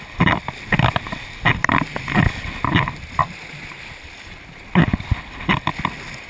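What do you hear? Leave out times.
Kayak running whitewater rapids: rushing river water with irregular splashes from paddle strokes and waves slapping the bow.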